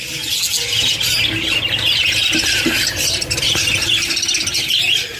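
Budgerigar chicks chattering and squawking in a clay nest pot, a dense run of high chirps.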